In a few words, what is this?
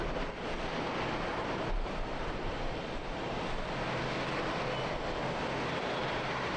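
jet airliner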